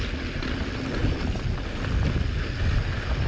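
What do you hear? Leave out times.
Wind rushing over the camera microphone as a mountain bike rides down a rough dirt trail, with rattling and knocks from the bike over bumps.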